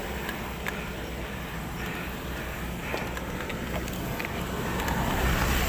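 Wind rumbling over the camera microphone and mountain-bike tyres rolling on rough concrete, with a few light knocks from the bike. The noise swells near the end.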